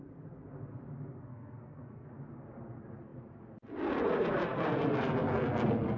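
Boeing E-7A Wedgetail's twin turbofan engines running steadily as it passes overhead. About three and a half seconds in, an abrupt cut to a much louder, crackling jet noise from an F-35A Lightning II as it climbs.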